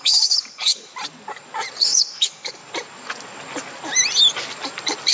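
Baby macaque crying: a series of shrill, high-pitched screams that bend up and down in pitch, repeated several times with short pauses between them.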